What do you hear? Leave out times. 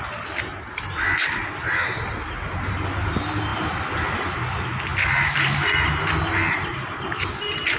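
Crows cawing faintly several times, with a few sharp clicks.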